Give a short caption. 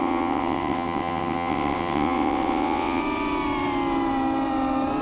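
Kelpie 3 cinewhoop FPV drone in flight, its ducted propellers and motors giving a loud, steady whine heard up close from the camera on board. The pitch wavers up and down with the throttle, dipping briefly several times.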